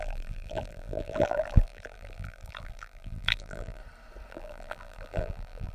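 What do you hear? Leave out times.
Muffled underwater sound from a GoPro in its waterproof housing: a continuous gurgling wash of moving water.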